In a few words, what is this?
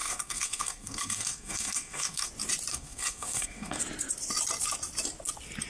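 ratchet wrench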